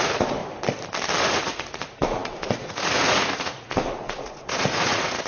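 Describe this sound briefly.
Firework King "666" barrage cake firing, a rapid run of launch bangs and aerial bursts.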